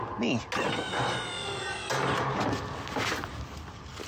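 Electric deck-lift actuator on a Cub Cadet Pro Z 972 SDL slope mower whining steadily as it raises the cutting deck with a man standing on it.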